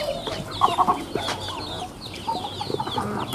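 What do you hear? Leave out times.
A flock of domestic chickens calling: many short, high, falling chick peeps overlapping throughout, over the lower clucks of hens.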